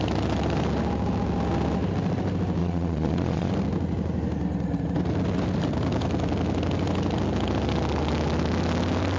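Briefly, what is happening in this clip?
Harley-Davidson FXBB's Milwaukee-Eight 107 V-twin running through a Jekill&Hyde valve exhaust while riding. The engine note is loud and steady, its pitch stepping up and down with throttle and gear changes.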